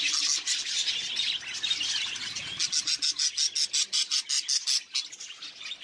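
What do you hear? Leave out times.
Budgerigars chirping and squawking without a break, a dense high-pitched chatter.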